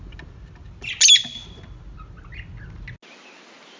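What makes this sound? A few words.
animal calls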